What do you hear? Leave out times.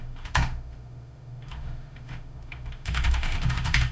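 Typing on a computer keyboard.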